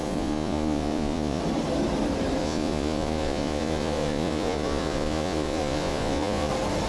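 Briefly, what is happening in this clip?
MTR Disneyland Resort Line M-Train electric multiple unit pulling into the platform and slowing to a stop, with a steady rumble and a whine from the train.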